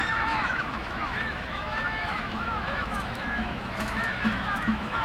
neoscenes: high school football game
AZ, USA